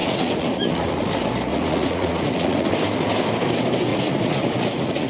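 Bizon Z056 combine harvester and a New Holland tractor running at close range: a steady, dense mechanical clatter over a low engine hum.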